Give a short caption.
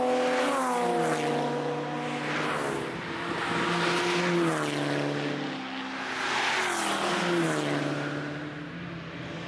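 Volkswagen Golf Mk5 GTI's turbocharged four-cylinder engine running hard on a race track as the car drives past. Its pitch rises and falls with throttle and drops in steps at gear changes.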